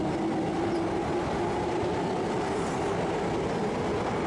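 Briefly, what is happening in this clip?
Hankyu 5100-series electric train pulling away from a platform. Its traction motor whine rises steadily in pitch as it accelerates, over wheel and rail noise.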